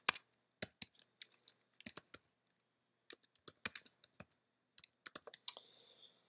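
Typing on a computer keyboard: a run of irregular, sharp keystrokes with a short pause about two and a half seconds in.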